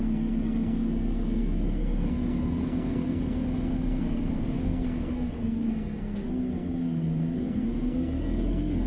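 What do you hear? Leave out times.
Alexander Dennis Enviro 200 MMC single-deck bus heard from inside the passenger cabin while driving, its engine note rising and falling in pitch several times as the bus speeds up and slows. A faint high whine rises and falls with it.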